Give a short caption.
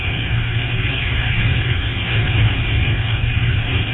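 Vehicle under way at a steady speed: a constant engine drone mixed with wind and road noise on the onboard camera's microphone.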